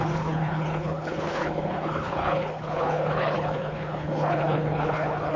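Isuzu D-Max ute's diesel engine running with a steady low drone while driving, heard from inside the cab.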